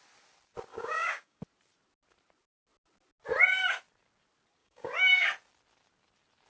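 A ginger-and-white domestic cat meows three times. Each meow lasts about half a second and rises then falls in pitch, and the last two are louder than the first.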